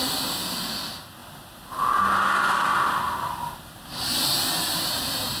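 A woman breathing audibly in time with slow squats: three long breaths of a second or two each, alternating in and out, with short pauses between.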